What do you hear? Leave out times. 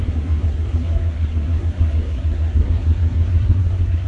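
Steady low rumble of room background noise with a faint constant hum, with no other events.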